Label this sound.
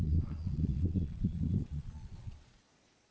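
microphone rumble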